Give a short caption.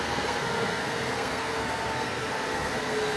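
Car wash dryer blowers on a WashBot Transformer 3XM in-bay automatic, a loud rush of air with a motor tone and a steady high whine.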